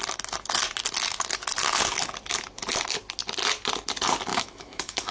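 Foil wrapper of a trading-card pack being torn and crinkled, a dense run of crackles, loudest in the middle.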